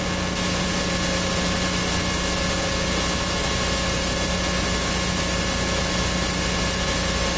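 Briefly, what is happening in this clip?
Steady hiss with a low electrical hum and a few faint fixed tones: recording noise, with no other sound heard.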